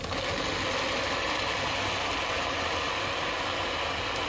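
Electric kitchen appliance motor, such as a mixer or grinder, running steadily. It switches on just after the start and cuts off near the end.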